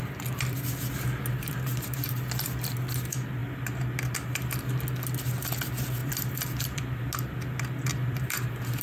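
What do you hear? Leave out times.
Light scattered clicks and ticks of a Phillips screwdriver turning small screws out of a plastic plug housing, over a steady low hum.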